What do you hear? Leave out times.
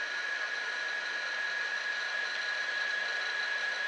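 Siemens ES 64 F4 electric locomotive rolling slowly, its cooling blowers running with a steady hiss and a high, steady whine.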